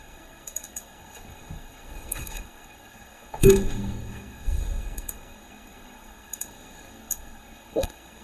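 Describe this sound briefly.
Scattered computer mouse clicks and keyboard taps.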